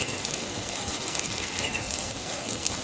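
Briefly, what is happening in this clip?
A few short bird chirps over a steady outdoor hiss.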